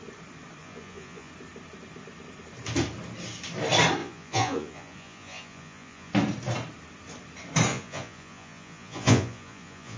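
Thick coconut-milk gulai boiling in a wok, with bubbles plopping at irregular intervals a second or so apart over a steady low hiss.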